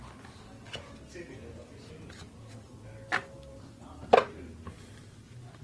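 Chrome trading cards being handled and flipped through by hand: a few light clicks of card stock against card stock, the sharpest two about three and a half and four and a half seconds in.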